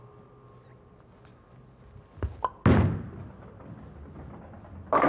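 A Brunswick Hitter Pearl bowling ball is released and lands on the lane with a loud thunk about two and a half seconds in. It rolls down the lane with a low rumble, then hits the pins with a sudden crash a little after four and a half seconds in, a strike.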